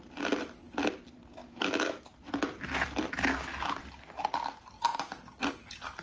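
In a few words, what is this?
ice chewing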